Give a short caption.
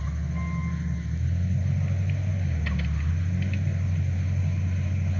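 Engine of a distant heavy machine working at a clump of trees, a low drone whose pitch rises and falls.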